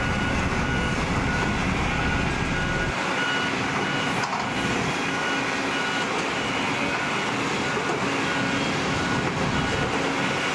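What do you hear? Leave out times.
Dump truck's reversing alarm beeping in an even repeating pattern over the steady running of heavy diesel machinery.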